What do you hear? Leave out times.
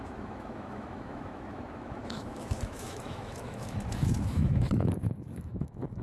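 Crompton Greaves High Breeze ceiling fan running, a steady even whir of the motor and moving air.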